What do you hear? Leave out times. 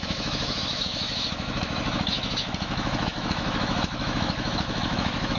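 Circular saw blade ripping a coconut-palm trunk into planks, driven by belt from a stationary engine that runs steadily throughout.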